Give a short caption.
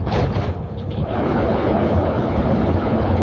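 Double-decker bus on the move heard from the upper deck.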